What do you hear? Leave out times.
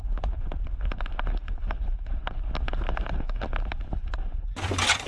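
Handling and movement noise from a camera strapped to a beagle's harness.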